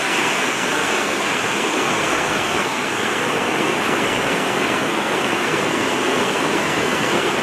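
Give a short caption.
Fast, rocky mountain river rushing in white water: a steady, even rush of water noise.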